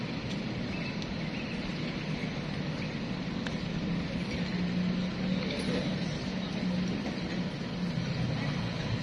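Steady street traffic noise, with a low engine hum that swells through the middle and then fades.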